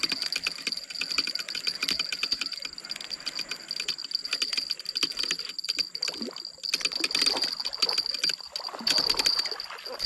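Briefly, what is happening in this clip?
Spinning reel cranked steadily while reeling in a hooked patin catfish, its gears and handle giving a dense run of small metallic clicks and rattles.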